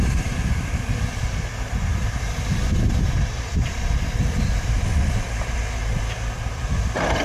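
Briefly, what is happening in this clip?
Caterpillar hydraulic excavators' diesel engines running, surging louder several times as they dig and swing under load.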